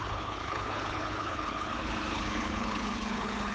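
Helicopter flying low overhead: a steady engine and rotor noise with a humming tone in it.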